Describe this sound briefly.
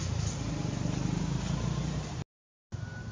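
Steady drone of a running motor-vehicle engine, with low, even hum.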